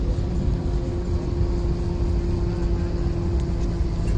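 Steady low engine rumble with a droning hum held at one pitch.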